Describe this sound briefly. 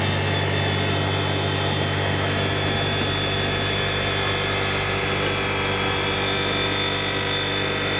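1/14-scale RC model trucks and construction machines running.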